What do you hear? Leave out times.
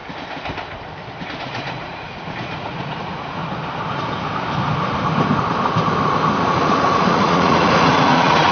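730ML diesel multiple unit approaching on the track, its wheels clicking over rail joints.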